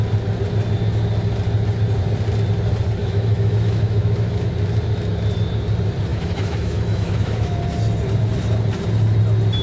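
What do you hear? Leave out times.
Tobu route bus heard from inside the passenger cabin: a steady low engine drone with road noise as the bus drives along.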